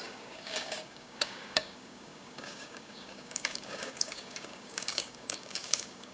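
Water pouring from a plastic jug into a U.S. MRE flameless ration heater bag around the food pouches, a quiet trickle with scattered soft crinkles and clicks from the plastic bag.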